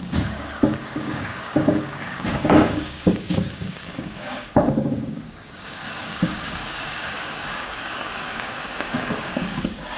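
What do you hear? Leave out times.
Red-hot steel knife blade sizzling as it cuts through an orange, the juice boiling off into steam.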